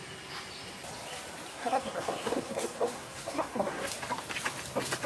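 A flock of domestic chickens clucking while they feed. The calls start about one and a half seconds in and come thick and fast after a quieter stretch.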